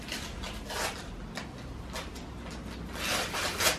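Wrapping paper being torn off a present in a series of short rips, with a longer, louder stretch of tearing near the end.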